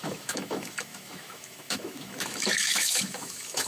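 Water lapping against the hull of a boat, with scattered light knocks and a short hiss about two and a half seconds in.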